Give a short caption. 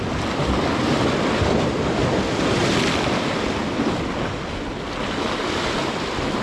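Ocean surf washing and breaking against jetty rocks, with wind buffeting the microphone.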